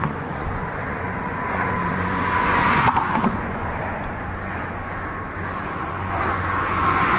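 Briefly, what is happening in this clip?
Highway traffic on the Hoover Dam bypass bridge passing behind the concrete barrier.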